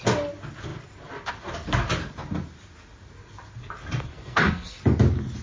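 A few scattered knocks and bumps, loudest about four and four and a half seconds in, typical of puppets or hands bumping against a wooden stool.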